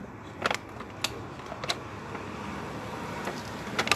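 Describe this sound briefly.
A cardboard product box being handled and opened by hand: scattered sharp clicks, taps and rustles of the cardboard and packaging over a steady low background hum.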